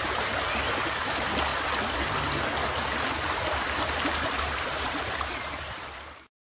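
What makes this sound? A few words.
stream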